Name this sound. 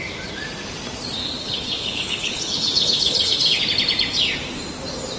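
songbird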